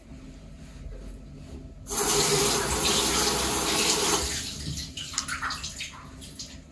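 Bathroom tap water running into a ceramic vessel sink, starting suddenly about two seconds in. After about two seconds it eases off into scattered splashes as hands are washed under the stream.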